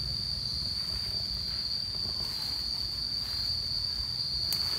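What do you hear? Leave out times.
Insects trilling in one steady high note throughout, over a low rumble, with a few faint clicks.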